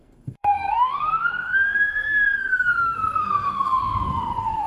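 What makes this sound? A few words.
siren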